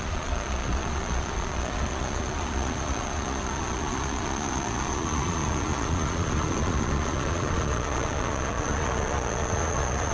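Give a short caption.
Diesel engine of a MAN TGX 26.480 truck idling steadily.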